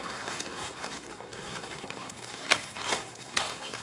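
Fabric ribbon rustling and crinkling as hands gather and twist it into a bow, with a few sharper crackles in the second half.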